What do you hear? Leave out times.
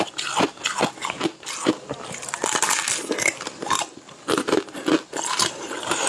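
Close-miked eating sounds: sharp, rapid crunching and chewing as bites are taken from a brittle, glassy, translucent blue food.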